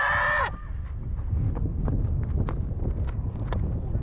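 A cricketer's loud, high-pitched shouted appeal for LBW, cut off under a second in. After it, wind rumbles on the microphone with a few faint clicks.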